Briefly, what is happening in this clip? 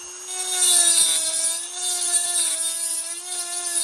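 A few short scraping sounds.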